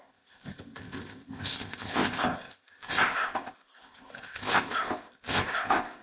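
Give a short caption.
Tap water running into a stainless steel sink as pumpkin stems are rinsed and rubbed by hand.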